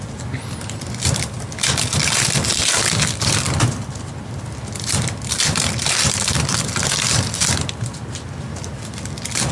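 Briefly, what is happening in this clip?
Foil trading-card packs being torn open one after another.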